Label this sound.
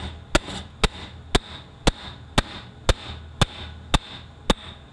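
hammer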